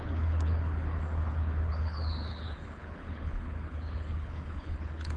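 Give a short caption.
Walking footsteps on a paved road over a steady low rumble.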